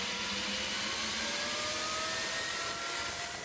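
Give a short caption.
Rover-BRM's gas turbine engine running.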